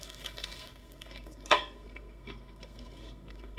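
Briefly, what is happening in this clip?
Mouth biting into the dry, flaky pastry of a chicken and leek pie: faint crackles of crust.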